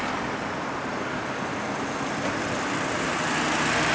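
Steady street traffic noise, an even hiss and rumble of passing vehicles, growing slightly louder near the end.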